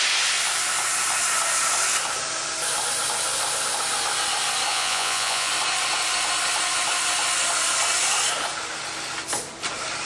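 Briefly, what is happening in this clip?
CNC beam drill line drilling 13/16-inch holes through 3/8-inch structural steel with an Ocean Penetrator drill bit: a steady cutting noise with a faint whine.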